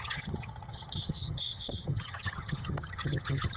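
Water splashing and sloshing in a small plastic tub as a hand scoops and splashes it around a springer spaniel puppy sitting in the water, in short irregular splashes. A brief high chirping comes about a second in.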